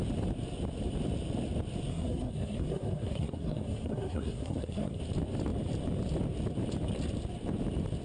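Loud wind buffeting on the action camera's microphone while a fixed-gear bicycle is ridden at race speed: a steady, rough low rumble.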